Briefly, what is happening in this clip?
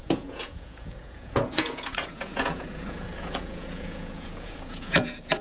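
Knocks and clatters of scrap being handled and loaded into a van, over the steady hum of its idling engine.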